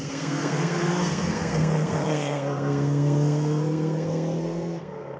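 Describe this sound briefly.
Historic rally car engines at full throttle on a stage: the engine note climbs hard through the revs.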